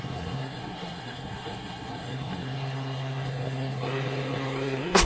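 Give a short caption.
Steady drone of a vehicle driving, heard from inside the cab.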